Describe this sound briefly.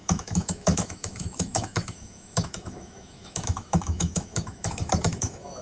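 Typing on a computer keyboard: quick runs of key clicks in several bursts, with short pauses between them.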